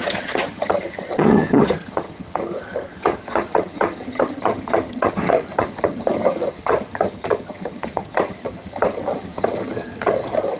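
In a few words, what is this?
spatula stirring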